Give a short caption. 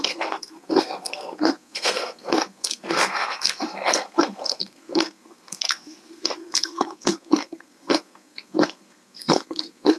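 Ice chunks coated in matcha and milk powder being bitten and chewed.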